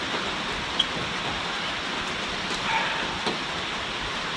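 Steady rain falling, a continuous even hiss, with a single sharp tick about a second in.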